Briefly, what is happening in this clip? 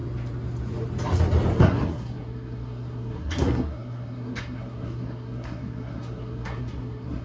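A few sharp knocks over a steady low hum.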